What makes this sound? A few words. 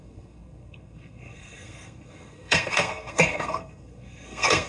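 kitchenware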